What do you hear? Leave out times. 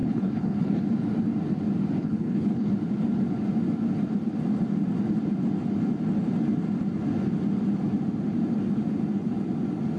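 Cabin noise of a Boeing 737 airliner rolling out on the runway after landing.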